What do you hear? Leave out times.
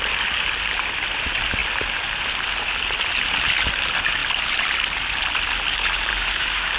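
Water trickling and splashing as it is scooped up in cupped hands and let fall back into a shallow field channel, over a steady watery hiss with small scattered drips.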